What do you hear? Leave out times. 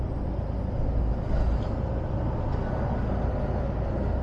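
Inside the cab of a Mercedes-Benz Actros lorry cruising on a motorway: steady engine and tyre rumble.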